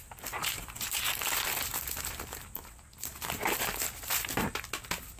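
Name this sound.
packaging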